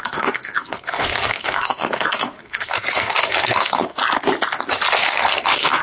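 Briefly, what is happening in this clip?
A Samoyed eating dry kibble from a plastic slow-feeder bowl, picked up close: a steady run of crunching and chewing that comes in bursts with brief pauses.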